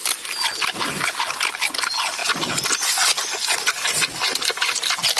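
Giant panda crunching and chewing a bamboo shoot, a dense run of crisp crunches.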